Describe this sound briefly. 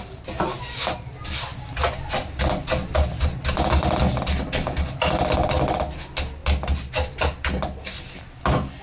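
Wooden spatula scraping and knocking against a nonstick frying pan as a dry, crumbly roasted besan mixture is stirred: a run of irregular scrapes and taps.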